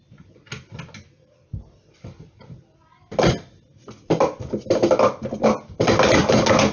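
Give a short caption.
Hard plastic sport-stacking cups clattering in rapid bursts of clicks and clacks as they are stacked up into pyramids and swept back down, with brief pauses between sequences.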